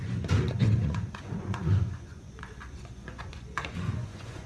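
A metal spoon scraping and knocking thick soup out of a plastic food container, with a few sharp clicks and repeated dull knocks as the container is handled.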